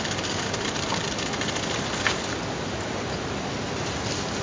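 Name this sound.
mouse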